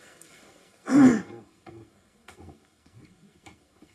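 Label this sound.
sewing machine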